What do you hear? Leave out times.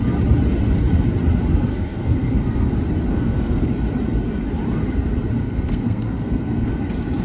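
JR 205 series electric commuter train rolling along the station tracks: a steady low rumble of wheels and traction motors, with a few sharp clicks from the rails.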